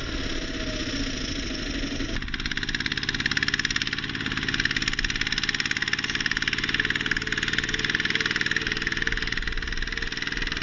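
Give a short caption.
Single-cylinder diesel engines of two-wheel walking tractors running steadily while pulling trailers loaded with rice sacks through a soft field.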